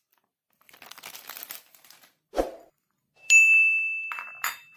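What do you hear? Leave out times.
Dry soya chunks tipped from a plastic packet, pattering and clicking into a small glass bowl, with the packet crinkling.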